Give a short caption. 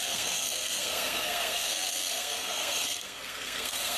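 Angle grinder grinding a steel workpiece.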